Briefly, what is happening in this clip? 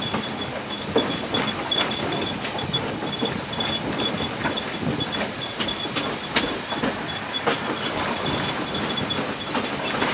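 Pennsylvania Railroad steam locomotive 643 heard from its cab while under way: a steady rumble and hiss with frequent clicks and knocks.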